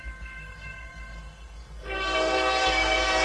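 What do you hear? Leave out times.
A Norfolk Southern freight locomotive's air horn sounding as the train approaches.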